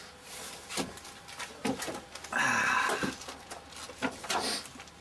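A few sharp knocks and clunks, with a louder rustling burst about two and a half seconds in: handling noise from the camcorder as it is moved around in a cramped helicopter cockpit.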